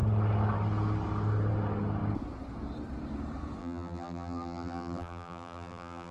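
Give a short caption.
A series of short outdoor clips of a harbour.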